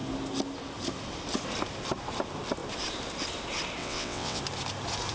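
Knife chopping through a peeled pineapple and knocking on a plastic cutting board in a string of sharp, irregular strokes, over steady background noise. A low steady hum sounds at the start and again near the end.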